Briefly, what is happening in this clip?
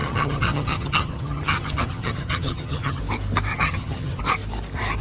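Pit bull panting while it rolls and wriggles on its back.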